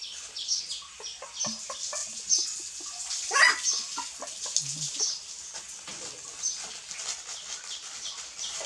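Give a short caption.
Several young puppies yipping and squealing as they play-fight.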